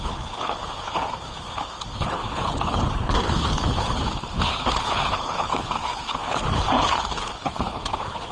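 Mountain bike descending a dirt trail at speed: tyres rolling and scrubbing over dirt and rocks, with frequent small knocks and rattles from the bike, and wind rumbling on the microphone.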